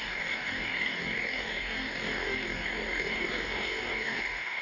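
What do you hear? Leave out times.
Milwaukee reciprocating saw cutting through the dome's sheathing panel.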